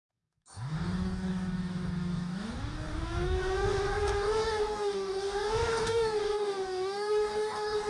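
Mini FPV quadcopter's Sunnysky brushless motors and propellers spinning up about half a second in: a steady whine that climbs sharply in pitch about two and a half seconds in as the quad takes off, then wavers up and down with the throttle.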